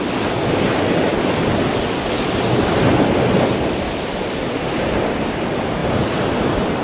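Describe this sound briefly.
Hands rolling and shaping soft bread dough into balls on a floured wooden board.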